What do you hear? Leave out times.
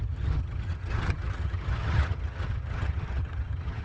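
Ford tractor diesel engines running steadily under load as they pull mounted ploughs, with wind rumbling on the microphone.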